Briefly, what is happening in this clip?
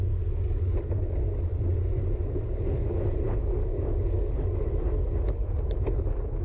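Steady loud rumble of wind on the microphone of a handlebar-mounted action camera, with tyre and road noise from a road bike rolling on a paved trail.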